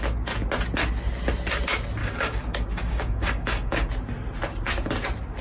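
A deck of oracle cards being shuffled by hand: a run of soft, irregular card snaps and slides, about two or three a second.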